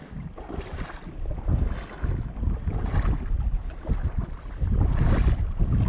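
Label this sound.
wind noise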